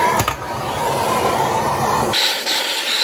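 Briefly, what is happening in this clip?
Handheld gas torch burning with a steady hiss while heating a piston's pressed-in wrist pin so that it can be driven out.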